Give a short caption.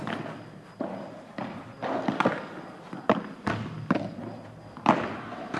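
Padel balls being struck with rackets and bouncing.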